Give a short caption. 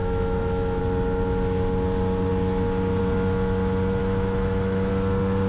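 Lambretta GP125 scooter's single-cylinder two-stroke engine running at high revs on a top-speed run, its pitch creeping slowly upward as the scooter gathers speed.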